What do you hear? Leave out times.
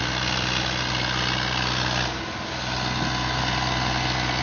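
Powertrac Euro 50 tractor's diesel engine running hard and steady as it pulls two heavily loaded sugarcane trailers, a load heavy enough to lift its front wheels off the ground.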